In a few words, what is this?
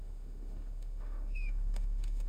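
wind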